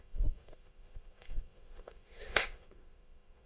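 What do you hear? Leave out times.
Close-miked mouth chewing a forkful of soft food from a lasagna, rice, chicken and cauliflower plate.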